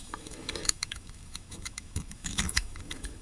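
Irregular small metallic clicks and scrapes as a brass pin-tumbler lock cylinder is handled and worked with a thin metal tool.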